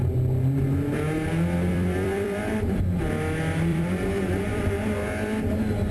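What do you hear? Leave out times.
Race car's engine heard from inside its stripped, roll-caged cabin while it is driven hard on a track. The pitch keeps climbing and dropping as it speeds up and slows for corners.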